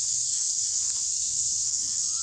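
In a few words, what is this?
macaque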